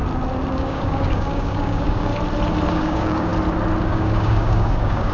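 Car engine running at a steady speed with road noise, heard from inside the vehicle while driving.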